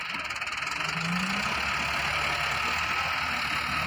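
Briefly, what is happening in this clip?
Massey Ferguson 375 tractor's four-cylinder diesel engine working under load as its front blade pushes soil and rocks.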